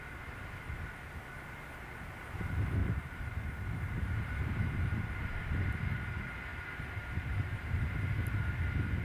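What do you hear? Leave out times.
Boeing 747 Shuttle Carrier Aircraft's four turbofan jet engines at low power as it rolls slowly along the runway after landing: a steady rumble that swells and fades, with a thin steady whine above it.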